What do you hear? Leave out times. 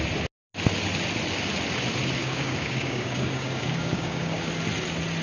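Steady rushing of water from a small man-made waterfall and stream.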